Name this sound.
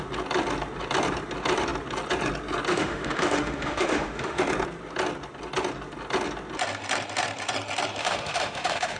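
machine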